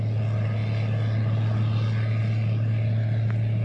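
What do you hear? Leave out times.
Case IH 2188 combine harvesting soybeans, its diesel engine and threshing machinery running as a steady, even drone with a low hum.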